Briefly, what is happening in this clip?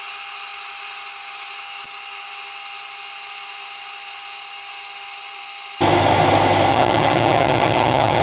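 Mini lathe running with a steady motor whine while a parting tool cuts off a metal bar in the spinning chuck.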